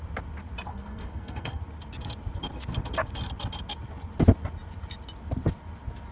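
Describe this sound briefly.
Steel sprockets and fittings on a cylinder mower's side plate being handled, with a run of light metallic clinks and small rattles.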